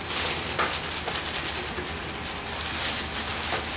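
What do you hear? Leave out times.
Thin plastic disposable gloves crinkling and rustling as gloved hands brush and rub metallic wax paste onto a small base, with a few brief scratchy scrapes. A steady low hum sits underneath.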